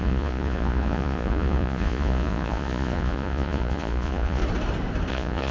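Steady low rumble of city street ambience, mostly distant road traffic.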